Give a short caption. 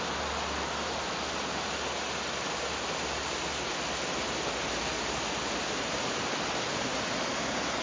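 A waterfall's water rushing steadily down a rock face.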